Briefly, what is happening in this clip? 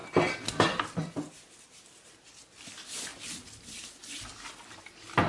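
Gloved hands rubbing and patting seasoning into the skin of a raw whole duck on a wooden cutting board: irregular soft rubbing, patting and squishing.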